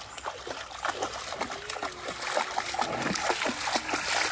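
Shallow creek water splashing and sloshing under wading legs and paws, a run of irregular small splashes and drips over the trickle of the stream.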